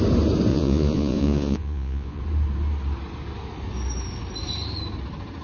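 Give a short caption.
Garbage truck engine running, with a loud, steady low rumble.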